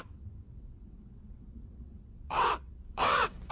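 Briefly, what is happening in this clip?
Crow cawing.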